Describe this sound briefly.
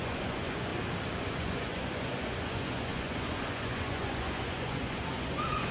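Steady rush of spraying and splashing water in a large indoor water park hall, with faint distant voices.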